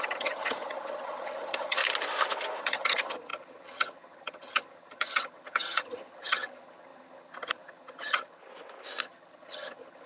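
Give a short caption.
Flat-pack furniture being unpacked: wooden panels, foam blocks and cardboard knock, clatter and scrape against each other in irregular sharp knocks.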